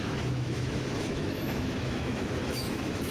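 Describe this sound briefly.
Intermodal freight train's container cars rolling past at close range: a steady rumble of steel wheels on rail, with clacks over the rail joints and a few brief wheel squeals.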